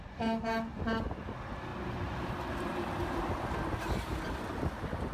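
Semi-truck air horn giving three short blasts, then the tractor-trailer passing close by, its engine and tyre noise swelling to a peak about three and a half seconds in.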